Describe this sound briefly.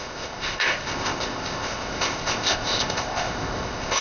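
MIG welding.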